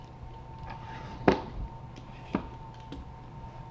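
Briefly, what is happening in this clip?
Short scraping strokes of a T-shaped vegetable peeler taking the skin off a pre-cooked butternut squash.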